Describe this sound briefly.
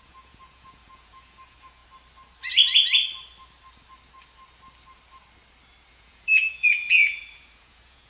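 Forest birds calling in five short phrases.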